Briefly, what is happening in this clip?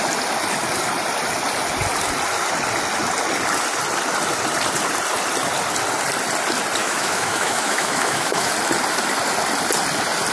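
Small brook running steadily as it spills through a gap in a beaver dam, with a few faint clicks.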